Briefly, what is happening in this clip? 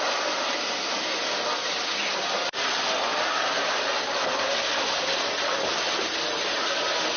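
Steady background hiss.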